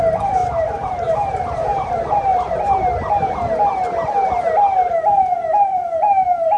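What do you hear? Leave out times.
Police vehicle siren sounding throughout in rapid, repeating falling sweeps.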